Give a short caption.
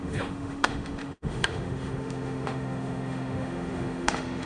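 A handful of sharp, separate knocks from a softball being hit and fielded in infield practice, over a steady low hum.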